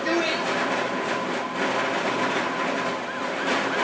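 A dense, steady din with indistinct voices in it; about three and a half seconds in, an emergency siren starts wailing in quick rising and falling sweeps.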